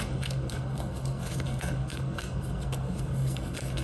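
A tarot deck being shuffled by hand, the cards giving irregular sharp clicks and snaps, about seven in four seconds.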